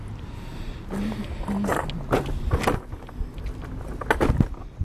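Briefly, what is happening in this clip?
Black plastic trash bag rustling and crinkling as it is carried, in irregular bursts, with footsteps along the way.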